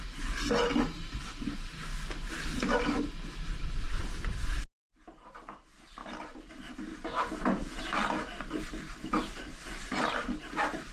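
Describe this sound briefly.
Long thin wooden rolling stick knocking and rubbing against a round wooden board as thin flatbread dough is rolled out, in quick, irregular taps and scrapes.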